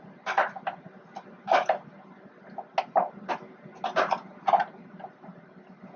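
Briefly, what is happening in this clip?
Spice shaker of dried dill being shaken and tapped over a container of chopped yellow squash.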